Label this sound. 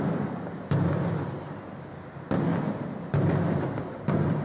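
fireworks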